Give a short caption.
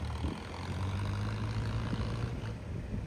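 Heavy diesel farm machine engine running and being revved, its pitch rising and falling again and again.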